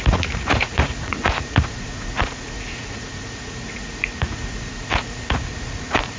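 A string of sharp, light clicks and taps, about fourteen at uneven spacing with a pause near the middle, from handling the device he is reading from. Under them runs a faint steady hum.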